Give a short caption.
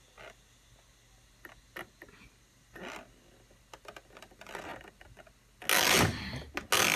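Mechanical timer dial of a Bosch Classixx WTL6003GB tumble dryer being turned by hand, ratcheting and clicking as it passes the drying-time settings.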